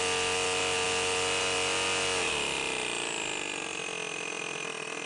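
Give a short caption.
Toyan two-cylinder four-stroke model engine with a centrifugal supercharger running flat out at about 11,000 rpm, the supercharger spinning at about 77,000 rpm, with a steady high whine over the engine note.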